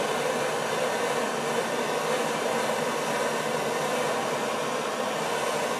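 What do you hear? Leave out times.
Handheld gas soldering torch burning with a steady hiss while heating a copper pipe fitting for a sweat-soldered joint.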